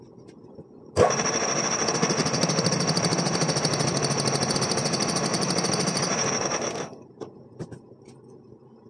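Reciprocating cutting machine stroking a cutter, made from a ground-down bolt, into a metal gear blank to cut its teeth: a loud, rapid, even hammering that starts about half a second in and stops suddenly about six and a half seconds in.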